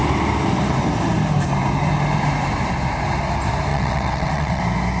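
Three-axle intercity coach's diesel engine running steadily as the coach passes close by and pulls away, easing slightly near the end.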